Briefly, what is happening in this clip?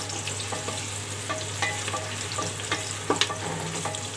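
Sliced onions frying in hot oil in a metal pressure cooker, sizzling steadily, while a wooden spatula stirs them and knocks against the pot in short ringing taps.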